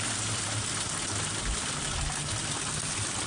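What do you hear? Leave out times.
Hail and rain falling in a light shower, a steady hiss with faint scattered ticks.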